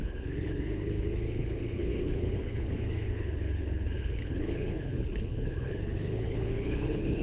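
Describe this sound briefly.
Motorcycle engine heard from the bike itself on a dirt trail, its pitch rising and falling again and again as the throttle is opened and closed.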